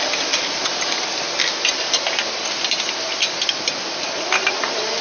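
Light metallic clicking and rattling of locking C-clamp pliers being handled and clamped onto a welded aluminum coolant reservoir and its steel jig, many small sharp clicks at irregular intervals.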